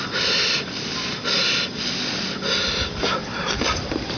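A person breathing audibly in soft, even puffs about once a second, with a few faint clicks near the end.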